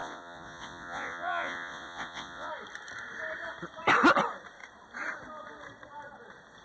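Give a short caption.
Airsoft skirmish: scattered sharp pops and clicks of airsoft guns firing, two louder bangs.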